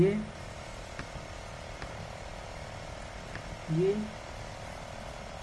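Steady background hum with a few faint clicks of a computer mouse, between two brief spoken words.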